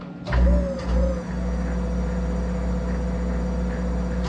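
Monarch 10EE toolmaker lathe starting up with a thump and a short wavering whine, then running steadily with a low hum and a high whine. It stops abruptly near the end.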